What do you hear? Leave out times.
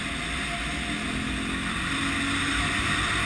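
Honda CB250RS single-cylinder engine running under way, its revs rising again and again as the bike pulls through the bends, under heavy wind rushing over the microphone.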